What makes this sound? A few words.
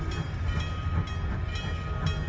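locomotive bell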